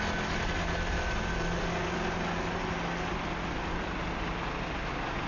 Norman Road, Deptford, London - Approaching Deptford Creek
Sounds collected as part of an MA research project exploring phenomenological approaches to thinking about the aesthetics and stewardship of public space. A sound gathered at the turning point leading walkers towards Deptford Creek - a narrow, sheltered waterway; an inlet and offshoot of London's snaking River Thames -, one of the most biodiverse landscapes for its size in London, and one of the rare 2% of Tidal Thames’ river edges to remain natural and undeveloped. The Norman Road entrance to this urban eco-site is elusive, veiled by various luxury flat complexes the walker becomes an intruder, as the the line between public and pseudo-public space becomes increasingly blurred. To reach the turning, the walker must first venture through the cacophony of commuter traffic combined with a tireless flow of construction vehicles, symptomatic of the untiring development projects absorbing public spaces in the Creekside area.